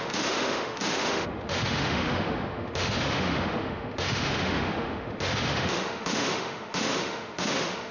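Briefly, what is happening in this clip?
Street Sweeper 12-gauge revolving-drum shotgun fired in a long string of shots.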